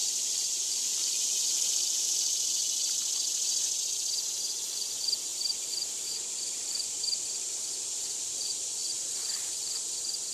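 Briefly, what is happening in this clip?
Outdoor insect chorus: a steady high buzzing that swells and fades.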